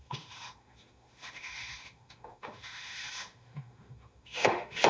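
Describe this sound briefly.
A kitchen knife peeling and paring apple in the hand, with soft rasping scrapes of the blade along the fruit.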